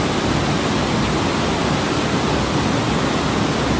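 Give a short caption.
Cave waterfall spilling over a series of tiered stone pools: a steady rushing of falling water, unchanging throughout.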